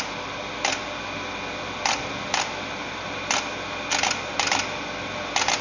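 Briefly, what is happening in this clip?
Pro-Cut on-car brake lathe clicking in calibration mode as it aligns itself to the hub.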